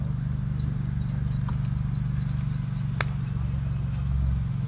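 Driving-range ambience: a steady low hum with three sharp clicks of golf balls being struck by clubs, the loudest a little over two and a half seconds in.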